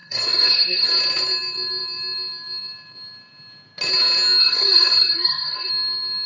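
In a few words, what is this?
telephone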